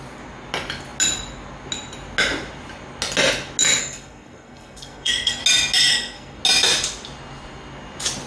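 Metal spoons clinking and scraping against dishes as avocado cheesecake is scooped and served: about a dozen sharp, irregular clinks, some with a short ring, bunched together in the middle of the stretch.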